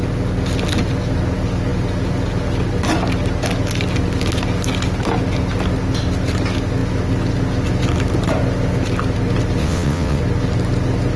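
Hamster gnawing kernels off a corn cob: scattered small crunches and clicks, the sharpest about eight seconds in, over a steady low hum.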